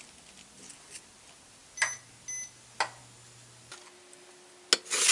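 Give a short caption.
Kitchen prep sounds.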